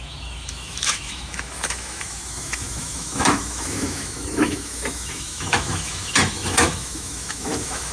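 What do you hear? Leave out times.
Paddle latches on an Alter Industries service-body compartment being released and its double doors swung open.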